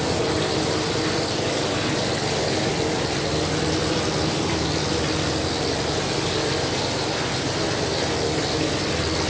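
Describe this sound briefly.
Gypsum plaster spraying machine running steadily while plaster is sprayed from its hose and spray gun onto a wall: an even, loud hiss over a steady low motor hum, unchanging throughout.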